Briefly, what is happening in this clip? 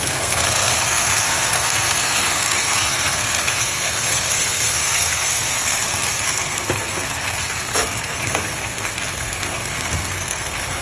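Pasta water poured into a hot sauté pan of searing shrimp, garlic and sofrito.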